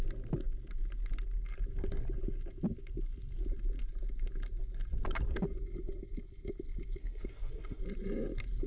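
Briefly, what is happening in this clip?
Underwater sound from a diving camera: a steady low rumble of moving water with scattered clicks and knocks.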